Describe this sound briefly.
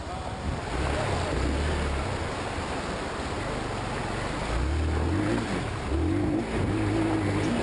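Hero Xpulse 200 motorcycle's single-cylinder engine pulling the bike up a rough trail, the revs rising and easing with the throttle.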